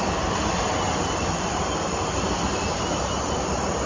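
EVA Air Airbus A321-211's CFM56 turbofan engines running steadily as the airliner taxis and turns onto the runway: an even, unchanging jet rush with a faint high whine.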